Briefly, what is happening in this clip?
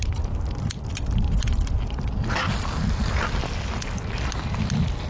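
Chicken in spicy red sauce cooking on a cauldron-lid griddle.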